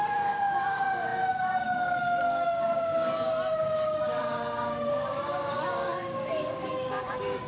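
A siren winding down in one long, slowly falling tone, typical of a mechanical siren coasting to a stop.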